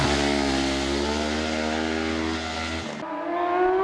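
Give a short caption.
600 cc racing sport motorcycles taking bends at speed one after another. Their engines rev hard and fall back, the pitch rising and dropping as they brake for the corners and accelerate out.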